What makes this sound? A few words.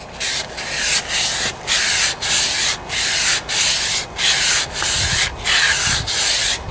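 sandpaper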